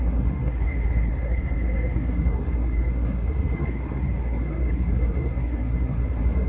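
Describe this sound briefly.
Airbus A319 jet engine and airflow noise heard inside the cabin: a steady deep rumble and rush.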